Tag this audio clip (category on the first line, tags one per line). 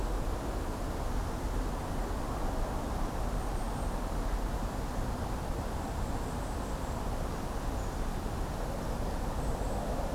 Soundscapes > Nature
artistic-intervention
soundscape
data-to-sound
alice-holt-forest
nature
modified-soundscape
field-recording
phenological-recording
raspberry-pi
weather-data
Dendrophone
natural-soundscape
sound-installation